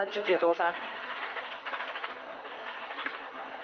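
A co-driver's voice calls pace notes for about the first second; after that the rally car's engine and tyre noise carry on as a steady drone, heard from inside the stripped, roll-caged cabin.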